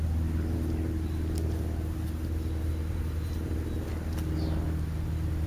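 A steady low mechanical hum from a running motor, constant in pitch. A few faint, short high bird calls come through over it.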